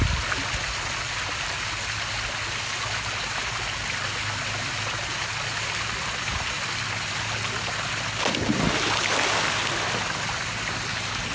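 Seawater lapping and splashing, a steady wash of water noise that swells a little twice. There is one sharp knock about eight seconds in.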